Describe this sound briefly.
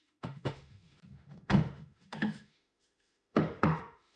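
DeWalt 12-volt cordless drill boring a pocket hole through a pocket-hole jig into a hard maple strip.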